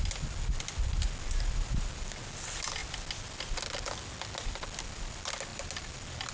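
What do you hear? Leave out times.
Downy woodpecker pecking at suet in a wooden suet sandwich feeder.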